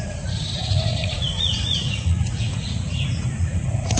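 Outdoor ambience: a bird calling with a short run of quick wavering notes, over a steady high insect hum and a low rumble. A single sharp knock comes near the end.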